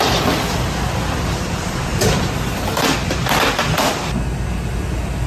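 Metal baking tray knocking and scraping against a deck oven's steel deck and ledge as it is pulled out, with five or six sharp clanks over the first four seconds and a steady low hum underneath.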